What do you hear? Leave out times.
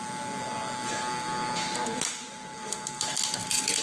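A hand tool prying and scraping a freshly 3D-printed plastic case off the build plate of a FlashForge Creator printer.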